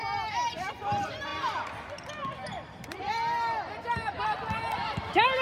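Basketball being dribbled on a hardwood arena court, several irregular bounces, with short shouts from the stands in between.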